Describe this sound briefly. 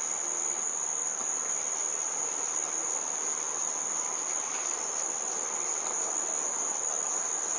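A continuous, shrill insect drone of forest crickets, held on one steady high-pitched tone over a softer hiss of other insects.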